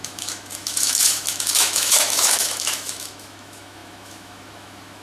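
Trading-card pack wrapper crinkling as the pack is opened and the cards are pulled out: a burst of rustling that stops a little over three seconds in.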